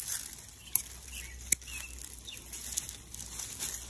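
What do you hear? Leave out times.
Pea vine leaves and stems rustling close to the microphone.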